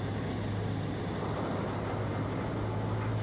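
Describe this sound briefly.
Large mining haul truck running, its diesel engine a steady low drone under heavy, even rushing noise.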